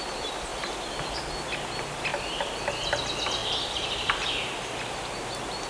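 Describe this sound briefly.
Black woodpecker chiselling a nest cavity into a pine trunk.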